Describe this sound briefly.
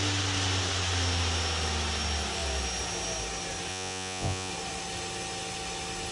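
Mori Seiki MT-1500SZ CNC turn-mill center running, with a steady hum and whine from its spindle drive over a broad machine hiss.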